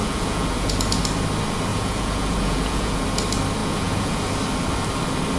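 A few faint clicks of computer input over a steady low room hum. There is a small cluster about a second in and another about three and a half seconds in.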